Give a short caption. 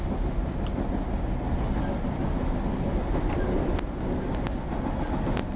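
A CTA 2600-series rapid-transit car heard from inside while running at speed: a steady low rumble of wheels and running gear.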